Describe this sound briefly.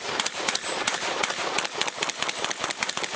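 Two shotguns fired rapidly side by side, their shots coming in quick, overlapping strings.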